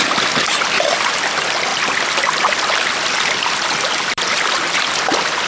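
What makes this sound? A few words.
stream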